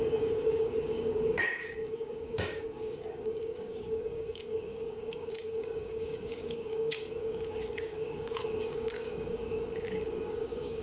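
A raw egg being cracked against a small bowl and its shell pulled apart by hand: a series of small sharp clicks and cracks, the clearest about one and a half seconds in, over a steady hum.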